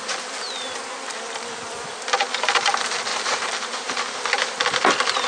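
Honeybees buzzing in a steady hum as they are shaken out of a wooden nuc box into a queen castle compartment. From about two seconds in, a run of sharp knocks and taps as the box is jolted, the loudest about five seconds in.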